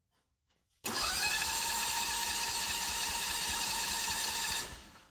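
Predator 670 V-twin engine turned over by its electric starter from the key switch for about four seconds: a whine that rises quickly, then holds steady before stopping.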